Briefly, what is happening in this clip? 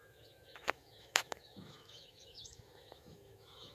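Many small birds chirping and calling faintly.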